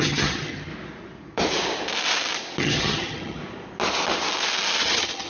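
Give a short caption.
Aerial fireworks bursting overhead.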